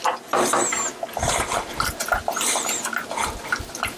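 Stirring in a saucepan of simmering thickened coffee just after sugar is added: a utensil clicks and scrapes against the pan in quick, irregular strokes, with a louder knock about half a second in. A faint high chirp comes now and then.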